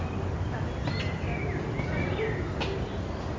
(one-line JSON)
{"title": "Rue du Dix Avril, Toulouse, France - Jolimont 03", "date": "2022-04-10 10:25:00", "description": "ambience Parc\nCaptation : ZOOMH4n", "latitude": "43.61", "longitude": "1.46", "altitude": "194", "timezone": "Europe/Paris"}